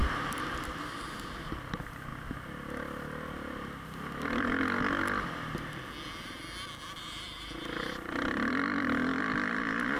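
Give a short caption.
Motocross bike engine revving hard in four long bursts as the throttle is opened along the track, falling back to a quieter, lower running between them as the rider rolls off.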